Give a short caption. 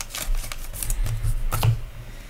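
Trading cards being handled: slid and flipped against one another in the hands, a scatter of quick rustles and clicks, with a few low bumps.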